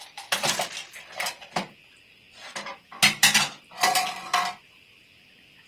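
Small hard desk objects being handled and set down: a pencil cup with its pens tipped and moved, giving a quick series of clinks and clatters, one of them ringing briefly near the end. After that only a faint steady high chirr remains.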